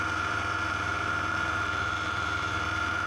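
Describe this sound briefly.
Paramotor engine and propeller running at a steady throttle in flight, with an even, unchanging drone and a strong high whine.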